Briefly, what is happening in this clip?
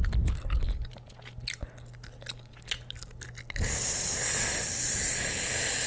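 Gum chewing right up against the microphone: wet clicks and soft smacks.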